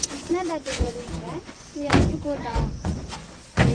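People talking briefly, with a few sharp knocks or thumps; the loudest knock comes near the end.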